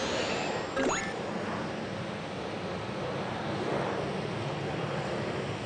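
Jet airliner taking off: a steady rushing engine noise that swells gently and eases off. About a second in, a short rising whoosh.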